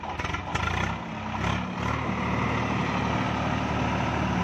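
Swaraj 855 FE tractor's three-cylinder diesel engine running under load while its rotavator churns a flooded paddy field for puddling. A few clattering knocks about half a second in, then the engine gets louder and runs steadily.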